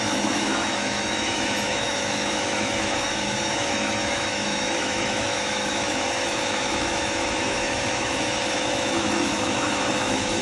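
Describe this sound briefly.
Cordless 20 V battery pressure-washer gun running continuously, its motor and pump giving a steady whine at constant pitch while the jet sprays into a bucket of water.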